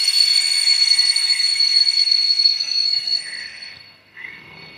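Rails singing ahead of an approaching train: a steady high-pitched whine with overtones that fades away about three and a half seconds in, leaving a faint hiss.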